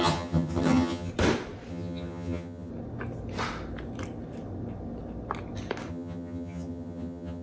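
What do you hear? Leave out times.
A person biting into and chewing a chocolate-coated cake close to the microphone.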